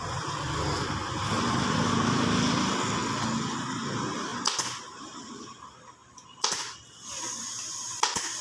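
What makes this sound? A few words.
staple gun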